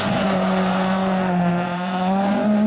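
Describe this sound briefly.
Rally car engine at high revs pulling hard through a hairpin, its pitch climbing and dropping sharply several times with gear changes and throttle lifts.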